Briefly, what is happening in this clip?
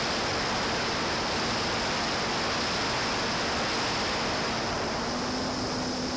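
J-Power Sky Surfer RC plane in flight, heard from its onboard mini camera.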